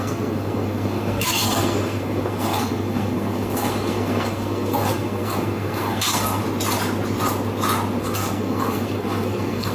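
Someone chewing crunchy tortilla chips (Doritos) close to the microphone: irregular crisp crunches, a few a second, over a steady low hum.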